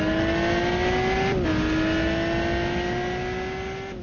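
A car engine accelerating, its pitch rising steadily, dropping briefly at a gear change about one and a half seconds in, then climbing again as it fades out near the end.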